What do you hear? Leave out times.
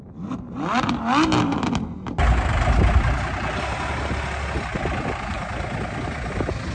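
A small mini truck's engine running as it drives over a collapsed metal tent frame, with the frame scraping and clattering under its wheels. People's voices follow later.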